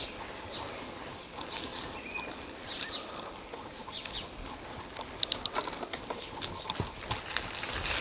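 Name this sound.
bicycle tyres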